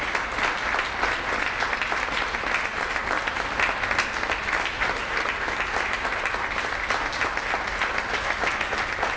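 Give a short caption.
Sustained applause from a concert audience, with the choir members and conductor on stage clapping along, a dense, steady wash of hand claps.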